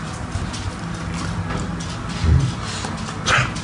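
A puppy and a dog play-fighting. There is a brief low grunt about two and a half seconds in and a short, breathy huff near the end; the rest is quiet.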